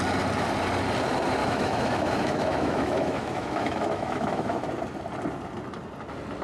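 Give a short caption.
Scania R124 8x2 crane truck's 12-litre inline-six diesel engine running as the truck drives up and past.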